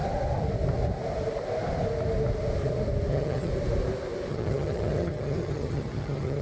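Storm-force wind howling across a boat's cockpit, a loud steady howl drifting slightly lower in pitch. Under it is heavy low rumble from wind buffeting the microphone.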